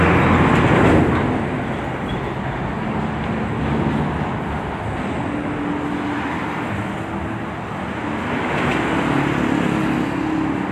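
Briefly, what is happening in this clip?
Road traffic passing on the street.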